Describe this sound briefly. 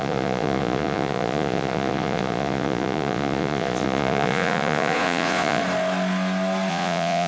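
Formula One car engine running on track at high revs.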